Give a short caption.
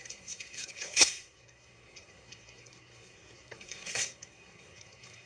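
Dishes and metal cutlery clinking and clattering as they are washed by hand in a stainless steel sink, with several sharp, louder clanks as pieces are knocked together or set down.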